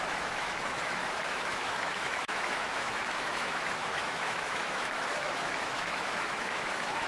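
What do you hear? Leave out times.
Concert audience applauding steadily, with a few faint voices or whistles from the crowd over the clapping.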